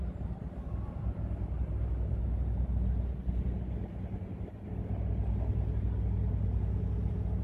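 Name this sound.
boat engine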